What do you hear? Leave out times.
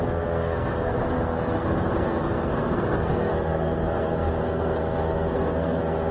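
Motorcycle engine running under way.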